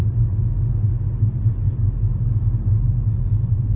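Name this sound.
car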